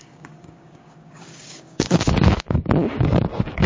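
Loud, irregular rubbing and rustling of a handheld camera being handled, with the microphone covered, starting about halfway through and lasting about two seconds.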